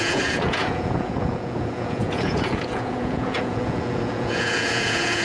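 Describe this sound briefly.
Cotton module builder running with a steady engine and hydraulic drone as seed cotton is dumped in and packed by the tramper.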